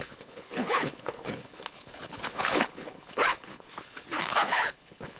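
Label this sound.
bag handling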